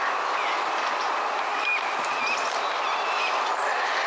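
Ducks on a pond giving a couple of short calls about one and a half and two seconds in, over a steady outdoor hiss with scattered faint clicks.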